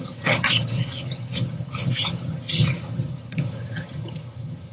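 Basketball trading cards being handled and slid past one another in the hands: a string of short, faint clicks and scrapes, most of them in the first three seconds, thinning out after that.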